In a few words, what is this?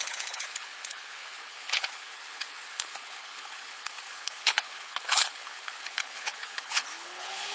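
hammer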